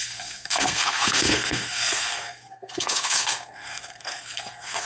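Metal spoon mixing dry flour and salt in a bowl, scraping and clinking against the bowl in two spells, about a second in and about three seconds in.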